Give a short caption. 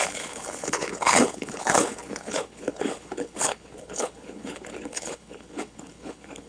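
Close-miked eating of toasted sandwich bread: crisp bites and crunchy chewing through the toasted crust, with many small crackles.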